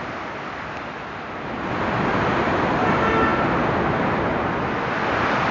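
Steady outdoor rush of road traffic, louder from about two seconds in, with a brief car horn about three seconds in.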